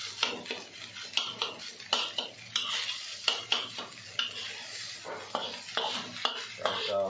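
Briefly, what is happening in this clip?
A metal spatula stir-frying rice in a wok, scraping and clinking against the pan in quick, irregular strokes over a steady frying sizzle.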